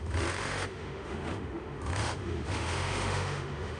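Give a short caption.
Monster truck's supercharged V8 engine revving up and down, with repeated sharp bangs through it.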